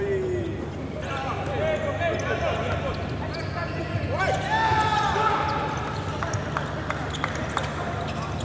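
Handball game on an indoor court: players calling out to each other, then the ball bouncing on the court as a run of sharp knocks in the second half.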